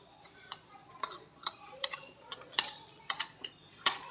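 A spoon tapping and scraping against a plastic bowl while ground rice paste is emptied into a pan of milk: a run of light taps and clinks, about two a second, louder toward the end.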